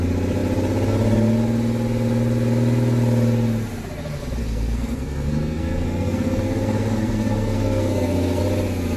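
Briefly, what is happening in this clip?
Truck engine heard from inside the cab while driving: the engine note climbs and falls repeatedly, dropping sharply a few times as the truck changes gear.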